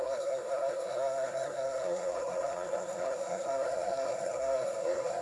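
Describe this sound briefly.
Compressed-air spray gun hissing steadily as it sprays, over the continuous hum of an air compressor motor.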